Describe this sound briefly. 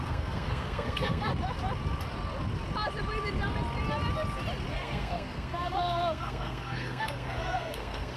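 Steady low rumble of road traffic from a nearby multi-lane road, with scattered voices of people around.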